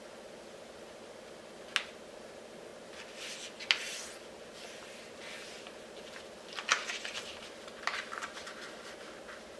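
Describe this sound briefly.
A sheet of colored paper being folded and creased by hand: scattered rustles and a few sharper crackles as the corners are pressed down, over a faint steady hum.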